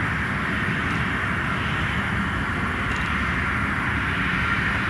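Pilatus PC-24's twin Williams FJ44 turbofan engines running steadily as the jet rolls along the runway: a low rumble under a steady rushing hiss, with a faint thin tone coming in near the end.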